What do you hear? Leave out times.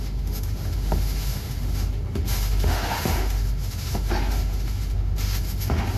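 Aluminium foil crinkling and crackling in short bursts as hands fold and crimp the edges of a foil packet, over a steady low hum.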